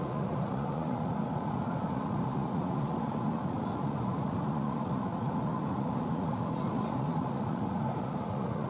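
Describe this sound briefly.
Tokyo Metro Ginza Line 1000-series subway car running, heard from inside the car, a steady rumble and rattle of wheels and motors.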